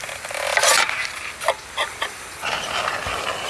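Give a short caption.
Stainless steel box pot and paper wrapping being handled as a cake is lifted out onto a plate, giving a few light metal clinks and knocks with paper rustling.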